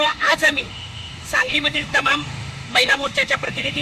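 A woman speaking in Marathi to a news camera, with a low rumble of traffic underneath.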